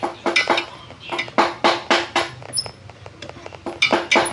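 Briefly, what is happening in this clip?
Metallic clicking and clinking as a long metal tool turns and tightens the pad pin bolt in the rear disc brake caliper of a Honda Supra X 125. The clicks come in several short bursts with pauses between them.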